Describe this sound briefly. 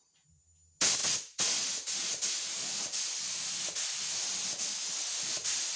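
Lacquer being sprayed onto a chrome-plated part: a short hiss.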